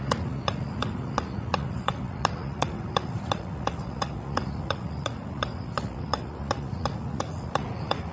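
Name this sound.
ball bouncing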